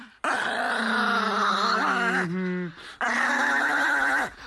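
Chihuahua growling and snarling in three sustained, fairly high-pitched bouts: a short one at the start, a long one of about two and a half seconds, then another of over a second, with short breaks between. It is a small dog's warning growl at a hand reaching toward its face.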